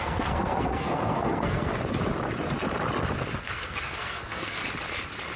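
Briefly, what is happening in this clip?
Loaded iron ore freight wagons rolling past on the rails, a steady rumble and clatter of wheels, with faint brief wheel squeals now and then.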